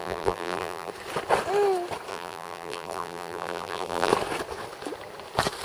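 Small mountain creek running, with splashing in the water while a hooked trout is being played. A short voice call comes about two seconds in, and knocks of the camera being handled come near the end.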